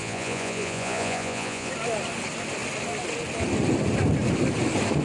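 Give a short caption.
Heavy rain pouring during a thunderstorm, with deep rumbles of thunder swelling up a few times.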